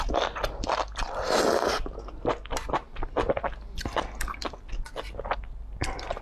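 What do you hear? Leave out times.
Close-miked eating of enoki mushrooms in spicy chili-oil broth: steady crisp, crackling crunches and wet chewing, broken a few times by longer, louder slurps of the mushroom strands.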